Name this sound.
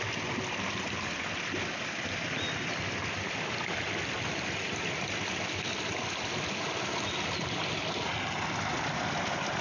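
running water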